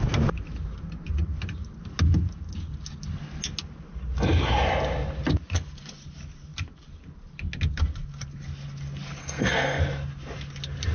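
Plastic wiring-harness connectors on a Bobcat skid steer being handled and plugged together: scattered small clicks and rattles, with two short rustles about four and a half and nine and a half seconds in.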